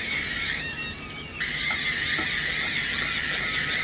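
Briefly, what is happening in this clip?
Steam jetting from the copper nozzles of a brass Hero's engine (aeolipile) as the sphere spins.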